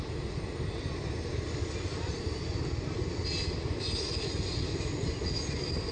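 ICF passenger coaches of an express train rolling past as it gathers speed, their wheels on the rails making a steady low rumble. A faint high-pitched squeal joins in from about halfway through.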